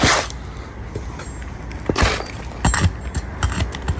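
A flat steel pry bar worked under old 3-tab asphalt shingles: a short gritty scrape just after the start, then a few sharp clicks and taps of metal against shingle.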